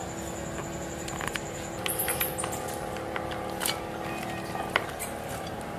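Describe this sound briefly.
Chickens clucking and a rooster crowing.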